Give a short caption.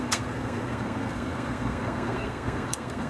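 A steady low hum with a scattering of sharp little clicks, the clicks from a seam ripper cutting through collar stitches.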